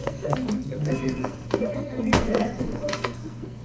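Hard plastic toys clicking and clattering against a baby walker's plastic tray as a baby handles them, a few sharper knocks among lighter clicks, with a faint voice underneath.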